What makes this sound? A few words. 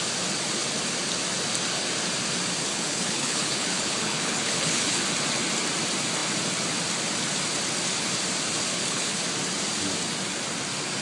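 rain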